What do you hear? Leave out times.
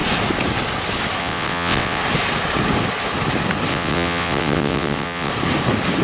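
Wind buffeting the microphone over water rushing and splashing around a float being towed through the sea, with a boat engine running steadily underneath.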